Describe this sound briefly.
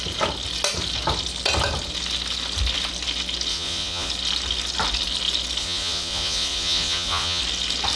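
Pats of butter sizzling as they melt in hot olive oil in a pot.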